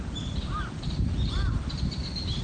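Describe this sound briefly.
Wild birds calling.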